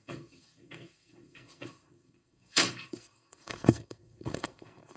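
Handling noise from the phone being picked up and moved: scattered knocks and rustles, the loudest a sharp knock about three seconds in, followed by a cluster of bumps.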